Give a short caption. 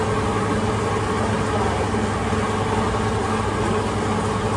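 Espresso machine steam wand.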